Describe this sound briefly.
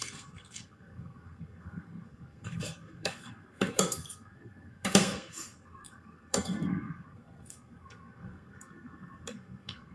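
Metal fork and spoon clinking and scraping on ceramic plates while scooping up the last of a meal. The taps and scrapes are irregular, with a few louder clinks.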